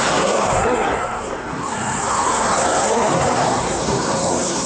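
PAZ 32054 bus's ZMZ-52450A engine, running on liquefied petroleum gas, pulling the bus away from a stop, with a steady low hum and road noise rising and falling.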